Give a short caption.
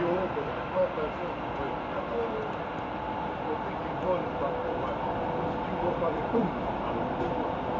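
Toulouse metro VAL 206 rubber-tyred train running through a tunnel at steady speed: a continuous rolling noise with a steady motor whine.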